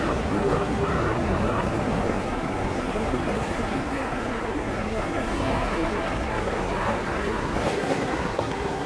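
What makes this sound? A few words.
sea waves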